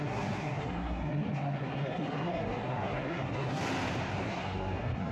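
A car's engine and road noise heard from inside the cabin while driving through a road tunnel; the engine note climbs a little as the car speeds up, and the rush swells about three and a half seconds in.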